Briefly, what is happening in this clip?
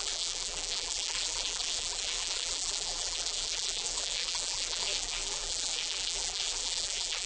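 Gentle rain on window glass: a steady, high hiss with a dense patter of small drops ticking throughout.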